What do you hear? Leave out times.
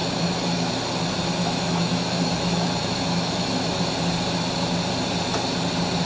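A TIG arc from a Tweco Fabricator 141i inverter welder burning steadily.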